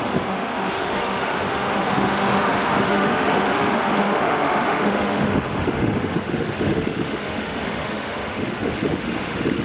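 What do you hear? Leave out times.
Electric passenger train, an SS7E locomotive and 25T-series coaches, passing at speed: the wheels clatter over the rails in a dense rolling noise.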